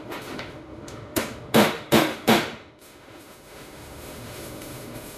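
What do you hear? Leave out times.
Hammer blows on a bent metal ring clamped in a bench vise.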